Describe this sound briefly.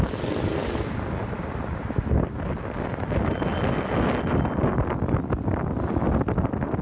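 Wind buffeting the microphone outdoors on a city street, in two long loud stretches.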